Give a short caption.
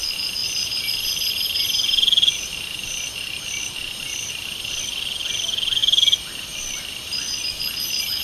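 Night-time woodland chorus of calling insects.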